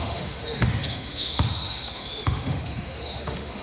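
Basketball dribbled on a hardwood gym floor: about five bounces, a little under a second apart.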